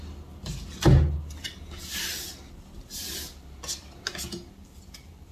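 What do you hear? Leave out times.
Katina cards being shuffled in the hands and laid down on a tabletop: irregular soft flicks, snaps and taps.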